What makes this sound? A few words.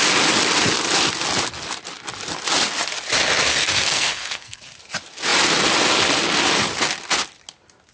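tissue paper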